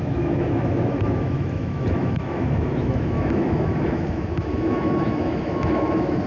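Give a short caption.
Jet engine noise from an Airbus A320neo's CFM LEAP-1A turbofans as it climbs out overhead after takeoff.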